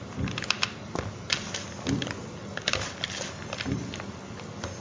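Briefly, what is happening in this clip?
Fingers pulling at the inside of a green bell pepper held over a plastic bowl: irregular crackling and small crisp clicks as the pepper's flesh and seeds give way, with a few soft thumps.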